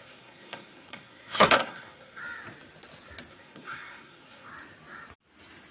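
Crows cawing faintly a few times, with one loud, brief sound about one and a half seconds in.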